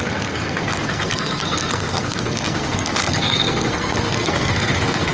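Steady outdoor background noise, a low hum like distant traffic, with a few faint scattered clicks, the clearest about three seconds in.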